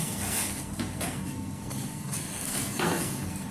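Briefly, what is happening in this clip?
Tricycle parts being handled and lifted out of a cardboard box: scattered knocks and clinks of plastic and metal pieces.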